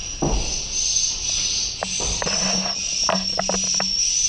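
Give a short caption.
Swiftlet calls filling a nest house: a steady, high, insect-like chirping trill.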